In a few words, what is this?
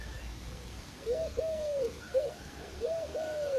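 dove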